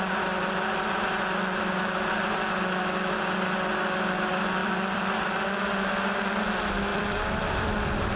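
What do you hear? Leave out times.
Yuneec Typhoon H hexacopter drone's rotors humming steadily with a pitched whine.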